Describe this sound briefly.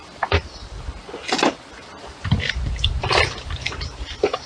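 Wooden kindling knocking and clattering as pieces are picked from a plastic crate and stacked into the steel firebox of a Stirling engine: a scatter of irregular sharp knocks.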